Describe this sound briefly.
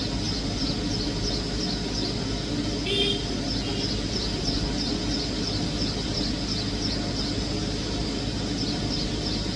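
Outdoor garden ambience: a steady high-pitched pulsing trill over a low hum.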